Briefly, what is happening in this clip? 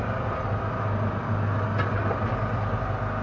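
Kellfri towable backhoe's engine running steadily, its low note swelling and easing as the hydraulics take load while the bucket digs. A few sharp knocks of the bucket and boom.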